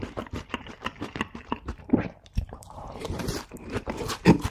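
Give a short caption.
Close-miked chewing of a mouthful of sauced fried chicken: a dense run of wet smacking and crunching clicks, with a few louder crunches along the way.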